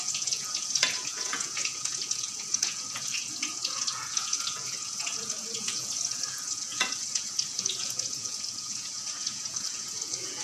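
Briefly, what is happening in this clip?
Mutton keema vadas deep-frying in a pan of hot oil: a steady sizzling hiss with frequent small crackles and pops.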